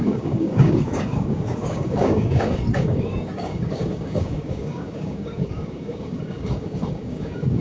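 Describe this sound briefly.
Moving DEMU passenger train heard from inside the coach: a steady rumble of wheels on rail.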